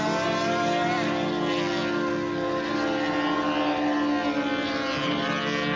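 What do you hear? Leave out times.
Honda RC213V MotoGP bike V4 engine running at high revs on track, its pitch rising and falling with overlapping engine notes.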